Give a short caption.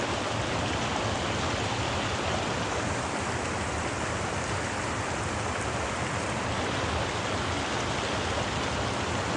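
Pecos River running over rocks: a steady rushing of shallow water that grows slightly louder, with a few faint knocks.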